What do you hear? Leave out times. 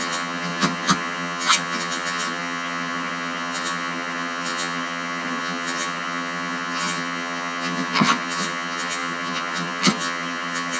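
Computer keyboard keys and mouse buttons clicking in short, irregular clusters with pauses between, as drawing commands are typed and objects picked.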